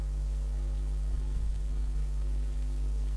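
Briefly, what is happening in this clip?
Steady electrical mains hum with a buzzy stack of overtones in the recording.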